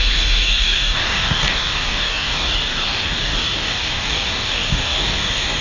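Steady rushing roar of Victoria Falls pouring into the gorge, with wind buffeting the microphone in low rumbles, heaviest in the first second. A short click about one and a half seconds in.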